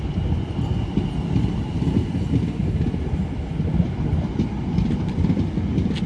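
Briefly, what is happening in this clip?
Class 701 Aventra electric multiple unit rolling slowly past along a platform: a steady rumble of wheels on rail with light clicking, and a faint high squeal that comes and goes several times.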